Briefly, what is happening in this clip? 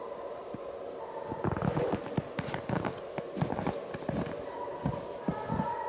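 Russian hounds giving tongue faintly in the distance while running a hare.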